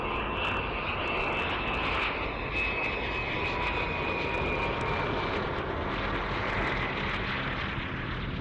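General Atomics MQ-20 Avenger's turbofan jet engine running as the drone flies low past: a loud, steady roar with a thin high whine that slowly falls in pitch, and another whine near the end.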